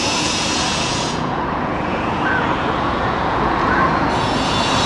Tallinn, Mere puiestee - kids and workers
preschool kids play around Russian culture centre supervised by two kindergartners while workers repair the road. children, play, drill, Vene Kultuurikeskus